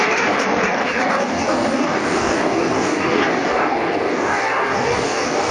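Jet engine of a BAE Hawk trainer in display flight: a steady rushing roar that eases off slightly as the jet climbs away.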